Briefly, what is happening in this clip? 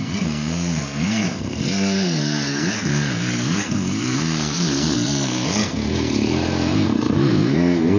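Enduro dirt bike engines revving on a forest trail, the pitch rising and falling again and again as the riders work the throttle.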